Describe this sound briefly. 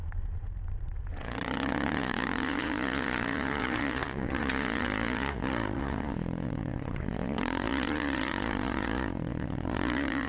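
Dirt bike engine revving hard and repeatedly, pitch climbing and falling with the throttle and gear changes as the bike is ridden round a motocross track, with short dips where the throttle is shut.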